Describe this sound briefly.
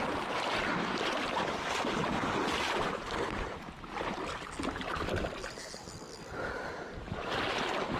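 Water splashing and sloshing close to the microphone, mixed with wind noise on the mic.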